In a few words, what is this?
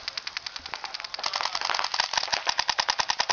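paintball marker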